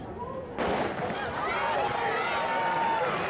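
A starting gun fires once about half a second in, and the crowd immediately breaks into loud, sustained cheering and screaming from many voices as the 100 m sprint gets under way.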